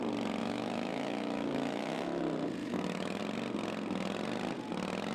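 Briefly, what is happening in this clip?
Custom V-twin chopper engine running loud, revved up and down over and over in repeated swells.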